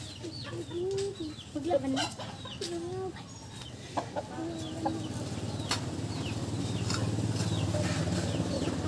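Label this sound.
chicken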